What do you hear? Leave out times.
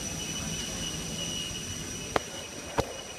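Ambience in an airport jet bridge: a steady high-pitched whine over a low rumble.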